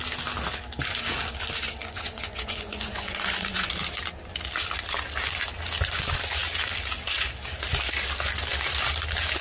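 Thin plastic packaging from a diamond painting kit crinkling as it is handled, in bouts with a couple of short pauses.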